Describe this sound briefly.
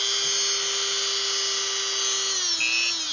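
A small Dremel-type rotary tool with a tiny drill bit runs at a steady high whine while drilling a hole straight down through a hard plastic counting chip.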